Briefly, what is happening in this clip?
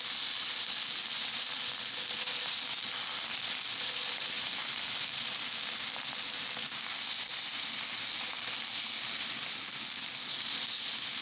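Beef fillet and short-rib steaks searing in a hot cast-iron skillet: a steady sizzle of frying fat.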